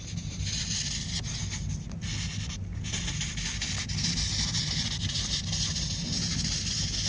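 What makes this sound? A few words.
marker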